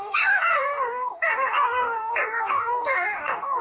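A puppy howling in a string of wavering, warbling calls that break off and start again about once a second.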